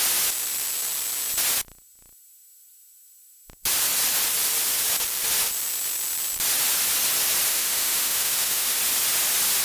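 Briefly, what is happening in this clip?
Steady radio static hiss from an HDSDR software-defined radio's wideband FM demodulator while it is tuned across the FM broadcast band. No station audio comes through, only noise: the receiver fault at issue. The hiss dips several times.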